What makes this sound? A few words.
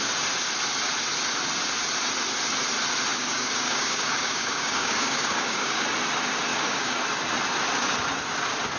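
truck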